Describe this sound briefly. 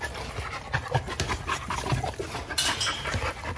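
Several American bully dogs panting and play-fighting, mouthing at each other's faces amid irregular snuffles and scuffling.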